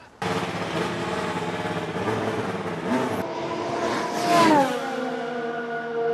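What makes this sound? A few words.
crowd, race car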